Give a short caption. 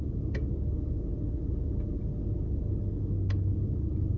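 Steady low rumble of a car heard from inside the cabin.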